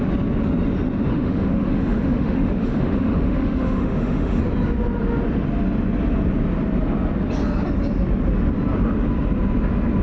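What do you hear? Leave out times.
New York City Subway R143 car running at speed, heard from inside the car.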